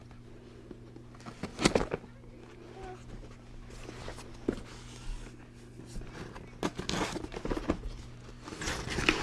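A knife cutting open a cardboard shipping box: scattered scrapes and taps as the blade slits the packing tape and the box is handled, with a longer scratchy stretch near the end.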